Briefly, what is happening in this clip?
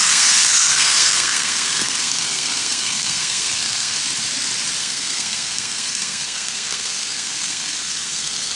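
N-gauge model trains running on curved track: a steady, high-pitched whirring hiss from their small motors and wheels on the rails.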